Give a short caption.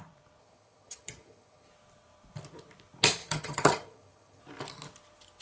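Plastic K'nex pieces clicking as they are snapped together and handled. There are scattered single clicks throughout.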